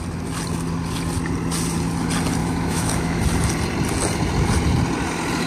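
John Deere tractor's diesel engine running steadily, a low hum that gets a little rougher past halfway.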